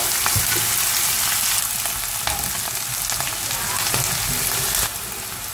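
Chopped onions sizzling in hot ghee in a stainless steel pot, a steady frying hiss, with occasional clicks of a metal spoon against the pot as they are stirred.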